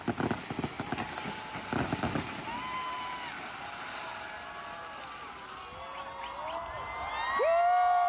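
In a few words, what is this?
fireworks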